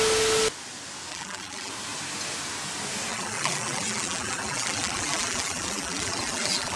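A TV-static transition effect: loud hiss with a steady test-tone beep for about a second, cutting off sharply. Then a steady outdoor hiss of balcony ambience.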